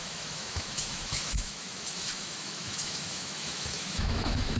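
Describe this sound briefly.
Steady rushing hiss of the river water beside the trail, with scattered footsteps on stones and leaves brushing past as a hiker walks.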